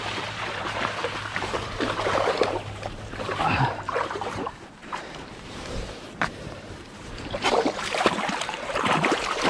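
Footsteps crunching through dry grass and fallen leaves, then a salmon thrashing and splashing in shallow water near the end as it is let go.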